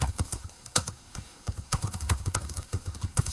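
Typing on a computer keyboard: a quick, irregular run of key clicks, several a second.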